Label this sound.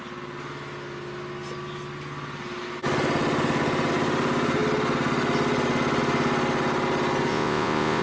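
small engine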